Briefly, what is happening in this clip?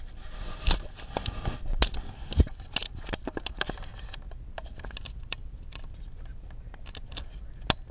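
A weasel scratching and rustling about in a tent-style hunting blind.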